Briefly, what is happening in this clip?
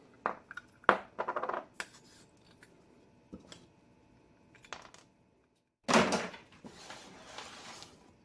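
Irregular clicks, taps and short scrapes of laser-cut plates being handled, with small pieces pushed out of them and the plates set down on a wooden workbench. A few longer scrapes come along the way.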